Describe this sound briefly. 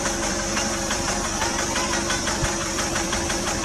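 A vehicle engine idling steadily close by.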